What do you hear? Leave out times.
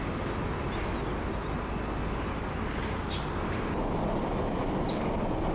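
Outdoor ambience.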